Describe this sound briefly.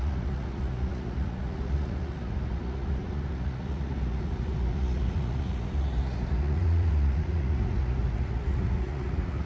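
Steady road traffic from a busy city intersection, heard from high above the street as one continuous wash of passing vehicles.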